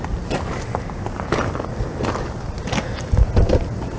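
Footsteps on gravel, irregular steps with a few louder knocks near the end.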